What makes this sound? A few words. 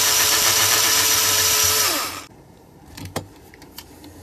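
cordless drill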